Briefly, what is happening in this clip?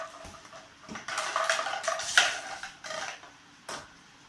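Empty clear plastic water bottles being handled and set down.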